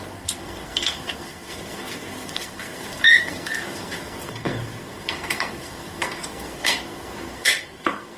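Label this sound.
hand tools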